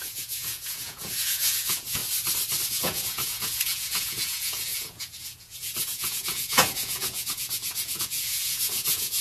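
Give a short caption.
Cloth towel rubbed briskly back and forth over paper, a steady scratchy scuffing of many quick strokes as it smudges and blends crayon on the sheet.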